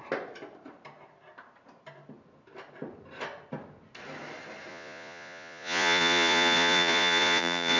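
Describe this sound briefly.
Drill with a 12-inch bit back-drilling a hole through the aluminium wing-skin overlap into the rib.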